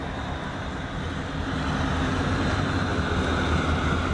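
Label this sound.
truck engine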